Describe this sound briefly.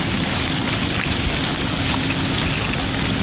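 Christmas Island red crabs scuttling en masse.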